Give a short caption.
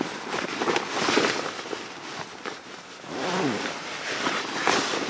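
Rustling and swishing of a woodland-camouflage bivy bag and sleeping bag as a person shifts and settles inside, in irregular bursts with a few brief squeaky rubs of the fabric.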